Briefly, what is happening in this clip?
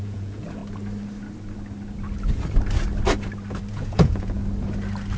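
Steady low hum on a small fishing boat.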